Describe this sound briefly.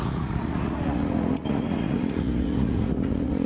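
Motorcycle engine running with road and wind noise, heard from the rider's seat.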